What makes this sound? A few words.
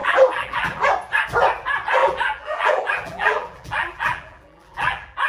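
dog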